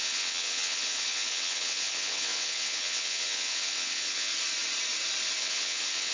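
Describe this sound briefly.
CNC air plasma cutter torch hissing steadily as it pierces and cuts 11 mm steel plate.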